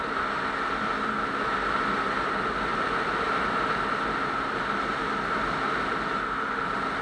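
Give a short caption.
A vehicle driving at highway speed: steady engine and road noise with a constant high-pitched whine.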